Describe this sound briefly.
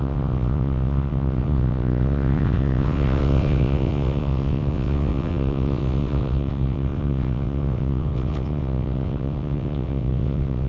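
Road traffic heard while riding a bicycle on a city street: a steady low wind rumble on the microphone, with vehicles passing now and then.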